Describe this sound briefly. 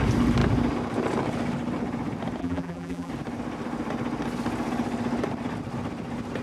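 Sailing yacht's inboard diesel engine running steadily under way, a constant drone over the hiss of wind and water.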